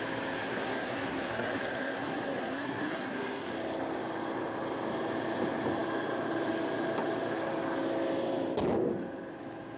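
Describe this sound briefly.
2011 Scion xB's 2.4-litre variable-valve-timing four-cylinder engine idling steadily with the hood open.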